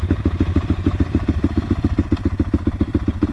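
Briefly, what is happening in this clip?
KTM 500 EXC's single-cylinder four-stroke engine idling with a steady, rapid pulse.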